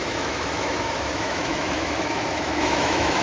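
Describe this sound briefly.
Lionel O-gauge model trains running on three-rail track, a steady mix of motor hum and wheels rolling over the rails. The sound shifts abruptly a few times.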